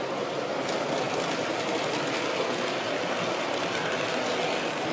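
Model trains running on a layout: a steady rumble of wheels on track with a few faint clicks, under the general background noise of an exhibition hall.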